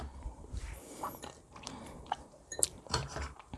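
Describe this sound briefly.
Kitchen knife cutting mango into cubes on a plastic cutting board: faint, scattered clicks and light scrapes of the blade on the board.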